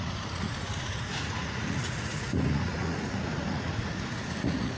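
Steady outdoor background noise with a low rumble, and a single dull knock about two and a half seconds in, with a smaller one near the end.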